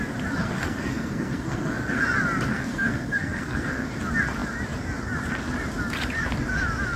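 A distant flock of geese calling, many honks overlapping without a break, over a low steady rumble.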